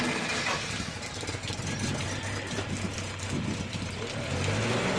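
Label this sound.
vehicle engine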